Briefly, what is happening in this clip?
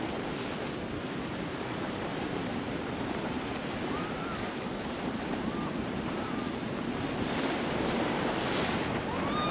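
Steady rushing wash of waves and wind on the microphone.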